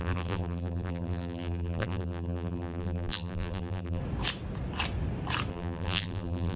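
Close-up eating sounds: a person chewing a mouthful of beef salad, then biting into raw cucumber, with a series of sharp crunches from about the middle onward.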